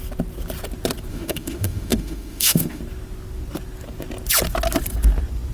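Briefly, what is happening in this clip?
Masking tape being handled and laid along the edges of a board: irregular scrapes, rips and taps, a few louder ones scattered through.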